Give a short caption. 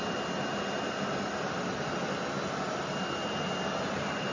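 A pneumatic vacuum feeder (vacuum conveyor) running: its vacuum pump pulls air and powder through the flexible suction hose with a steady rushing noise.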